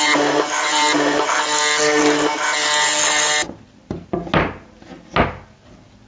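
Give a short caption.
Benchtop hollow-chisel mortiser running steadily while cutting mortises in wood, its motor sound growing louder and softer as the chisel plunges.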